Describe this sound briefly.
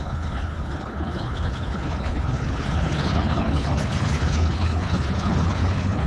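Tram running past on street track.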